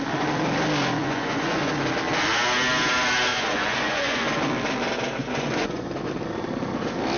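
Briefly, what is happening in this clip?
Drag-racing motorcycle with a BSS aftermarket exhaust, revved hard over and over, its pitch sweeping up and down.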